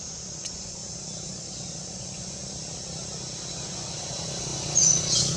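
A motor vehicle engine running steadily and getting louder as it draws nearer, with a jump in loudness about four and a half seconds in. Insects shrill faintly high above it.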